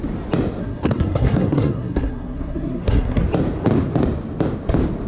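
Aerial firework shells bursting in a rapid string of sharp bangs and crackles, in clusters about half a second in, between one and two seconds in, and again from about three to five seconds in.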